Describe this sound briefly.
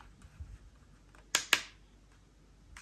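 Keypad buttons of a K&F trail camera clicking under a thumb as the settings menu is scrolled.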